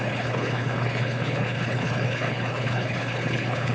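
Steady low hum with a soft hiss, like appliance or room noise in a kitchen, with one faint tap near the end.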